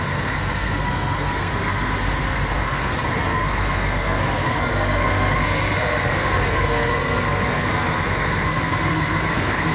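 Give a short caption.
Cabin noise of an MTR C-train metro car on the move.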